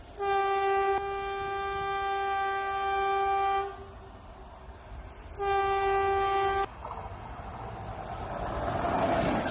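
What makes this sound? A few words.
train horn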